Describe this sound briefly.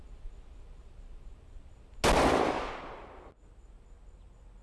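Glock 30 compact pistol firing .45 ACP.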